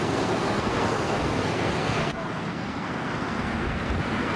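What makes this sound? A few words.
ambient noise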